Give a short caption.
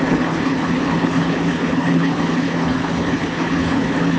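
Tormach 770M CNC milling machine's spindle running at a steady speed while a 90-degree chamfer mill cuts along the edges of a 6061 aluminium part: a constant low hum with higher steady whines over it.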